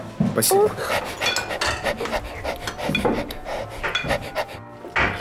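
A metal spoon clinking and scraping against a ceramic soup bowl, with noisy slurping and chomping of soup, in a string of short clicks and scrapes.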